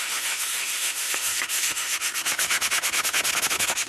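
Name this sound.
sandpaper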